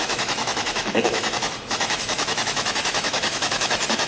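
Spirit box radio sweeping through stations: a rapid, even chatter of static chops, about ten a second, with a brief unintelligible fragment near the start.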